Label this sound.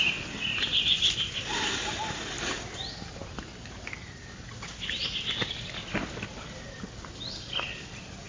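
animal calls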